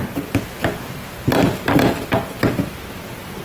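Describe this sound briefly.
Plastic clicks and knocks as the swing blade of an LG Dual Inverter air conditioner's indoor unit is seated onto its pivots and motor shaft.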